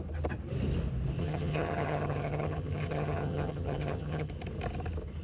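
R68 subway train running at speed, with a steady low hum under the noise of the wheels on the rails and repeated sharp clicks from the track. The noise swells about two seconds in as the train enters the tunnel, then eases a little near the end.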